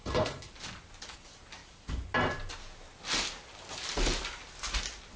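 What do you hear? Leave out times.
Footsteps and scattered knocks of a person moving about a bare wooden room, handling a long spirit level and boards.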